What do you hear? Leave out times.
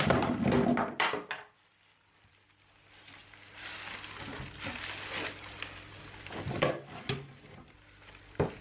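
Clear plastic wrapping rustling and crinkling, with scattered knocks and clunks, as a spot welder and its heavy cables are lifted out of a wooden crate.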